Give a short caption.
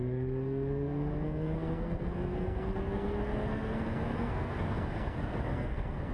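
2011 Lotus Elise's four-cylinder engine under hard acceleration on a race track, its note climbing through the revs, easing off.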